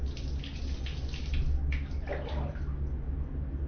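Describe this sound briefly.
Water poured from a plastic dipper over a baby monkey during its bath, splashing and running onto a tiled floor in repeated pours, over a steady low hum.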